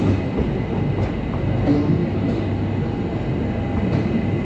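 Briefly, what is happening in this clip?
Greater Anglia electric multiple unit running slowly through the platform under the station roof, its wheels clicking over rail joints.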